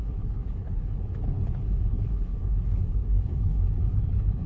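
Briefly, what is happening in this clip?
Car cabin noise while driving: a steady low rumble of engine and road, heard from inside the car, with a few light knocks.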